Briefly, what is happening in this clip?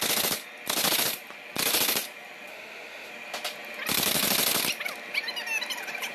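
Power hammer pounding a red-hot Dane axe blank held in tongs, forging out the blade.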